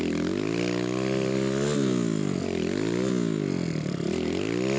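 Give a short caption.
Kawasaki KLX140RF dirt bike built to 170cc with a big-bore kit and BBR exhaust, its single-cylinder four-stroke engine working hard in deep snow.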